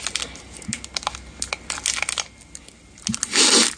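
Foil booster-pack wrapper crinkling in scattered small crackles as fingers pick at its sealed edge, then a short, louder tear near the end as the pack starts to rip open.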